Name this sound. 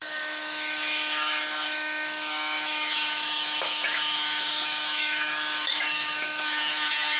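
woodworking machine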